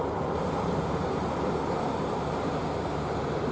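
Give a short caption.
Steady rushing of wind and sea water at the water's edge.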